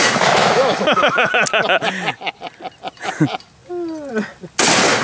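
Two shots from a Freedom Arms Model 83 revolver in .475 Linebaugh firing full-power 350-grain hollow-point loads, one at the start and one about five seconds later. Each shot is followed by a quick run of short chirps that rise and fall in pitch.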